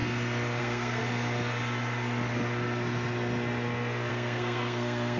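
Steady low hum of shipboard machinery, holding a constant pitch.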